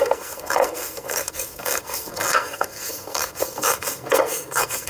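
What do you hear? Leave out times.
Hand ratchet clicking in quick runs as bolts on a plastic upper timing cover are snugged down, with a few sharper knocks of the tool against metal.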